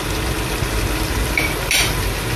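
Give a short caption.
Mutton, tomatoes and green chillies sizzling as they fry in a stainless steel karahi, a steady hiss.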